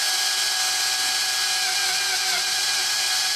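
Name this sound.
electric drill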